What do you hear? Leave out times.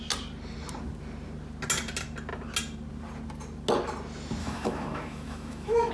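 Metal spoon scraping and clinking against a stainless steel mixing bowl and a stand mixer's kneading hook while clearing off sticky bulgur mixture, with half a dozen sharp, irregular clinks.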